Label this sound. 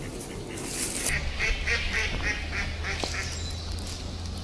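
duck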